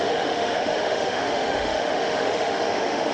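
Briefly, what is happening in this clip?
Hand-held gas torch burning steadily, its flame played on a copper boiler to heat the joint for silver-soldering the filler bushing.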